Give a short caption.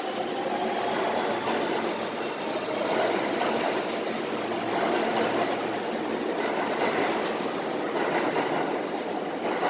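R160B Siemens subway trains pulling out of the station: the rising whine of the traction motors as the train accelerates, over the rumble of wheels on rail.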